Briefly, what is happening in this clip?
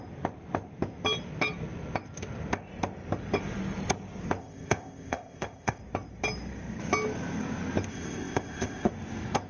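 Heavy meat cleaver chopping chicken on a wooden log chopping block.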